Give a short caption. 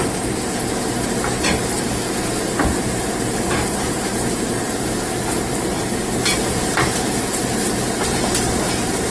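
Banana fritters frying in oil in a pan, a steady sizzle.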